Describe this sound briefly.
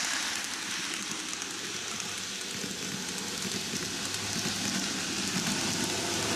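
N-gauge model train, a TOMIX JR 485 series 3000, running on plastic track: a steady whir from its motor and wheels, with a hiss and light clicking over the rail joints.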